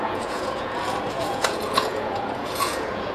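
A few light clicks and taps from small kitchen items being handled, three sharp ones in the second half, over a steady background hiss with faint voices.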